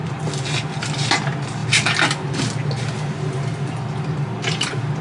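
A plastic drink bottle being handled and its cap worked: a few sharp clicks and crackles, one about a second in, two more around two seconds, and another cluster near the end.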